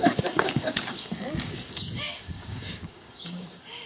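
Gordon Setter puppies yelping and whining over a person's voice, with sharp knocks and clatter in the first two seconds; the sounds die down after about three seconds.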